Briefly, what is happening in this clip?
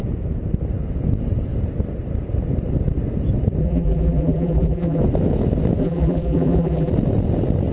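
Wind rushing over the microphone of a paraglider pilot's camera in flight.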